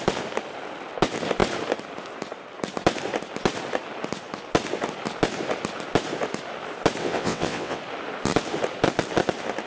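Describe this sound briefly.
Hallmark Fireworks "Darkside" multi-shot firework firing continuously: many sharp bangs of bursting shots, irregularly spaced, over a steady hiss and crackle of launching tails and glittering bursts.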